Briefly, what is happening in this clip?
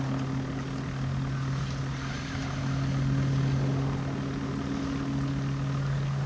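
Motorboat engine running at a steady pitch, swelling and easing in loudness.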